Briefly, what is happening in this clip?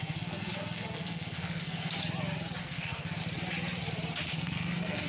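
An engine idling steadily with a fast, even pulse, with indistinct voices of people talking in the background and an occasional sharp crack.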